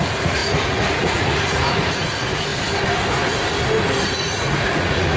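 Coal train's gondola cars rolling past close by: a steady rumble of steel wheels on rail, with brief squealing tones coming and going.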